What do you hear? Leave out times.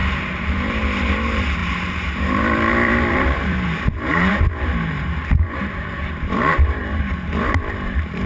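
Dirt bike engine revving hard and dropping back over and over as the rider accelerates, shifts and rolls off through the track's jumps and turns. There are a few sharp knocks along the way.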